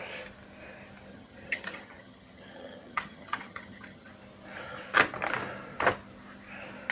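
Hands peeling a Play-Doh mould off a plaster (gypsum) Buddha casting: scattered light clicks and taps with soft rustling, the two loudest clicks about five and five and a half seconds in. A faint low hum runs underneath.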